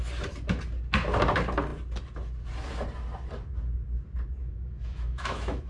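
Cardboard packaging being handled and pulled away: irregular scraping, rustling and knocking of cardboard, loudest about a second in and again near the end, over a steady low hum.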